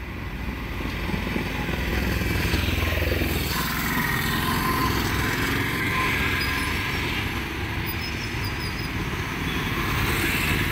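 Roadside traffic running steadily, with motorbikes and cars passing.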